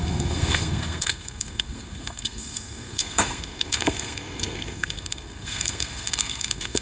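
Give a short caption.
Stainless-steel utensils and cookware being handled: scattered sharp metallic clinks and clicks.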